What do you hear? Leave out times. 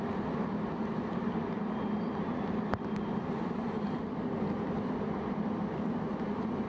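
Fireground ambience: a steady engine drone from fire apparatus running, under the rush of a house burning.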